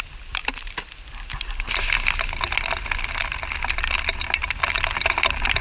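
Raindrops pattering and ticking on a fishing boat and its gear, as scattered sharp ticks that grow denser about one and a half seconds in, over a steady low rumble.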